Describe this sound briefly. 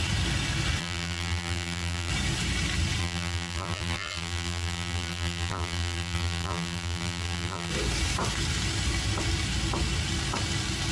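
Sausages sizzling as they fry in a pan: a steady hiss.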